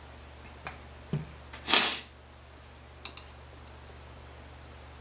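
A few light clicks and a knock from metal guitar tuner hardware being handled at the headstock, with one short rush of noise about two seconds in, the loudest sound.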